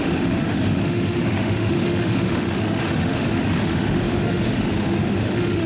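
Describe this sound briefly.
Freight train cars rolling past on the rails.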